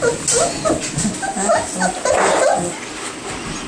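Four-week-old German shepherd puppies whimpering softly, a scattering of short, high squeaks and whines.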